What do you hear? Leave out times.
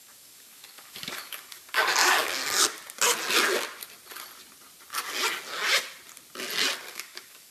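Zippers of a three-compartment fabric pencil case being pulled open and shut.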